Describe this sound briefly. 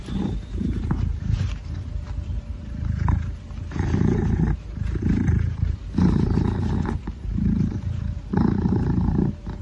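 Maine Coon cat purring close up while being cuddled.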